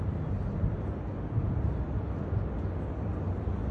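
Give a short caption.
Storm wind gusting over a phone's microphone: a low, uneven rush of noise that rises and falls.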